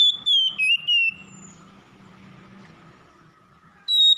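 Oriental magpie-robin singing: loud, clear whistled notes that step slightly down in pitch. One phrase of several notes comes at the start and lasts under two seconds, and a second phrase begins near the end.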